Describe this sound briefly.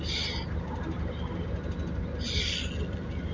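Double-decker bus's engine running with a steady low drone, heard from the upper deck, with several brief hissing sounds over it.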